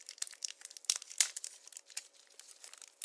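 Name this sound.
candy wrapper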